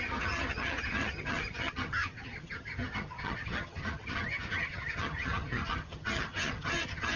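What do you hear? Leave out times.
A flock of domestic ducks quacking and chattering without a break, many calls overlapping, as they wait to be fed. A few dull low thumps come in now and then.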